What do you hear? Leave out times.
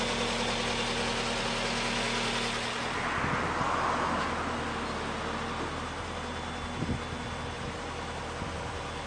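An engine running steadily with a low hum, under a haze of outdoor noise that shifts a few times.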